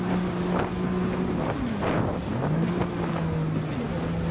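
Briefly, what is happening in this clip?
Jet ski engine running under way, its pitch dropping and climbing back several times as the throttle is eased and opened again, with wind on the microphone.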